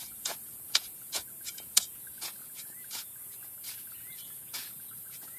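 Metal shovel digging into sandy, gravelly soil: the blade strikes and scrapes at irregular intervals as scoops of earth are lifted and tossed, with one sharper knock near the middle. A few faint short chirps sound behind it.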